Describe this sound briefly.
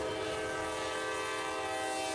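Freight train led by GE Dash 9-40CW diesel locomotives running toward the listener, engines rumbling.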